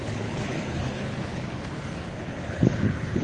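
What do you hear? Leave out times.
Power soft top of a Volkswagen Beetle Cabriolet opening and folding down.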